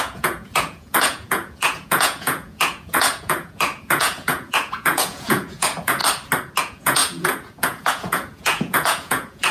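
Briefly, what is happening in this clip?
Table tennis rally.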